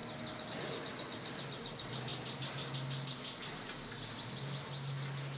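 A small bird's fast trill of high, evenly repeated chirps lasting about three and a half seconds, then a single short chirp.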